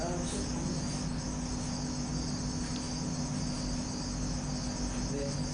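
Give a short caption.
Crickets chirring steadily, with a steady low hum beneath.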